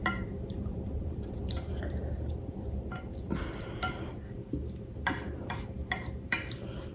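Wooden chopsticks stirring saucy noodles with tuna and rice in a dish: a run of light clicks and taps against the dish, with a brief soft wet stirring sound near the middle.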